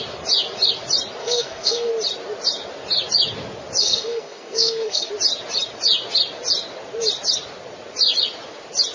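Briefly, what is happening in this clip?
Small birds chirping.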